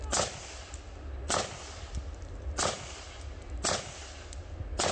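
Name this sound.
rifle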